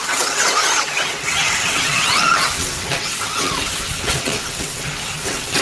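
RC short-course trucks (Traxxas Slash 2WD) racing, their electric motors whining up and down in pitch with the throttle. There is one clear rising whine about two seconds in.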